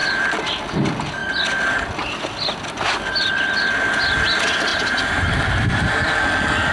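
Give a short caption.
Steady thin whine of the electric drive motor in a radio-controlled Pegaso 1086 scale truck model as it drives.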